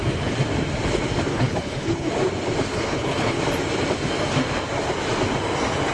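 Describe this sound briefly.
Container wagons of a KiwiRail freight train rolling past at speed: a steady rumble of steel wheels on rail with clickety-clack from the rail joints, and brief high-pitched wheel squeals now and then.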